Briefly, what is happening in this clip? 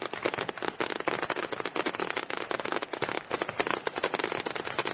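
Aerial fireworks display: a dense, unbroken run of crackling and popping bursts, with occasional heavier bangs among them.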